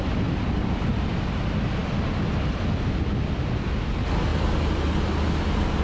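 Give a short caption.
Pickup truck driving on a gravel road, heard as steady wind rush and road rumble on a microphone mounted outside the cab.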